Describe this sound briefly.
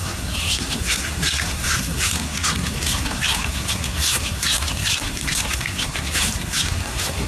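Swedish Vallhund puppy crunching and chewing pieces of apple, a long run of faint sharp crunches.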